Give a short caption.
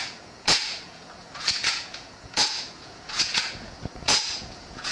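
Spring-cocked airsoft pistol firing shot after shot.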